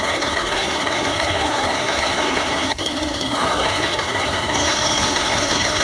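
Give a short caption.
Radio-controlled scale model Tiger I tank running, a steady mechanical whirring and rattle of its electric drive and gears, changing in pitch several times. Wind noise on the microphone.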